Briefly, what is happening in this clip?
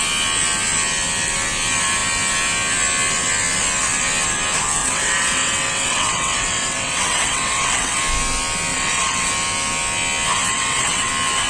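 Electric pet-grooming clipper running with a steady buzz as it shaves through a dog's coat.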